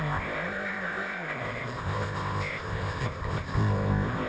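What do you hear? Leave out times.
Supermoto race motorcycle engine, heard from a camera mounted on the bike, revving hard. Its pitch climbs through the gears and drops sharply on the way into each corner, over and over, with wind rush behind it.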